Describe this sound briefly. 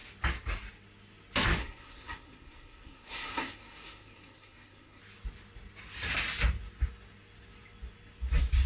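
A kitchen knife chopping a raw yam on a wooden chopping board.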